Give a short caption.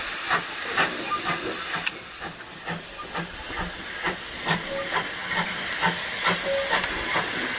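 Steam hissing from the '1500' Class 0-6-0 pannier tank locomotive No. 1501 as it moves off.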